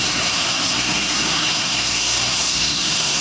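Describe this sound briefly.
Belt grinder running with a steel axe bit pressed to the belt: a steady grinding hiss over the motor's hum as the cutting edge is ground and convexed.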